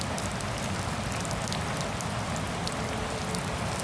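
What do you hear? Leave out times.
Gentle rain falling steadily on grass and a puddled pavement: an even hiss dotted with many small ticks of individual drops.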